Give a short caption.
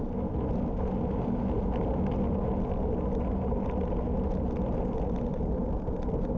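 Loud, steady rush of wind on an action camera's microphone, with tyre noise from 700x40C Maxxis Rambler tubeless gravel tyres running fast on a rough gravel road during a downhill.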